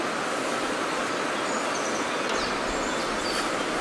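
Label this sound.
outdoor ambience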